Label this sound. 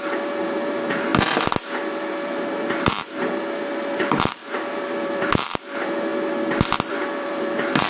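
welder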